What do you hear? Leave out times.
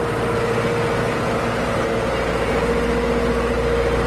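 Stainless-steel passenger coaches rolling past behind a steam locomotive: a steady low rumble of wheels on rail, with a steady ringing tone held over it.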